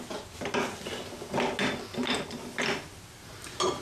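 Steel transmission parts, gear shafts and shift forks, being handled on a table: about five short metal clinks and knocks as they are picked up and set down.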